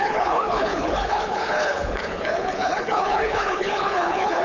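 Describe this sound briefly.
Arena crowd in a large indoor hall, many voices chattering and calling out at once at a steady level, with a few faint knocks.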